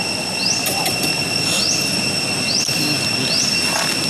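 Outdoor insect chorus with a steady high-pitched drone. A short rising chirp repeats about once a second, with a few faint clicks, and a brief loud burst of noise comes near the end.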